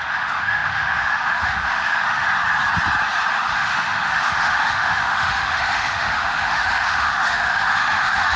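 A huge flock of snow geese calling in flight: a steady, dense din of countless overlapping honks with no single call standing out.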